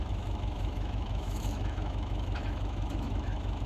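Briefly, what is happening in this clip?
Massey Ferguson tractor engine running steadily at a low, even idle.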